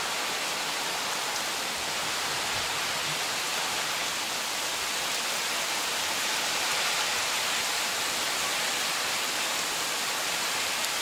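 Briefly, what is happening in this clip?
Heavy thunderstorm rain pouring down, a steady, dense hiss that holds even throughout.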